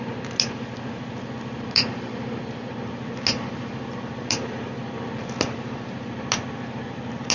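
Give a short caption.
Stone Clovis point being knapped by hand.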